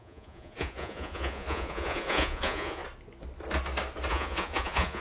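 Scissors cutting through the taped side of a cardboard shipping box, a rapid crunching click in two stretches with a short pause between, the second ending in a sharper snip.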